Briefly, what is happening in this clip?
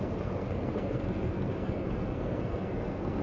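Car cabin noise while driving on a wet highway in rain: steady tyre hiss and road rumble with a low engine hum.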